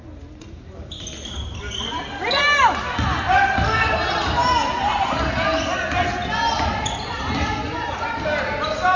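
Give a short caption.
A basketball dribbled on a hardwood gym floor during live play, with players and spectators calling out over it in an echoing gym.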